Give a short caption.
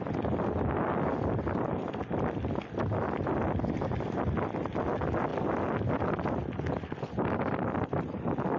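Wind noise on the microphone of a camera carried on a moving mountain bike: a loud, steady rush with a few brief dips.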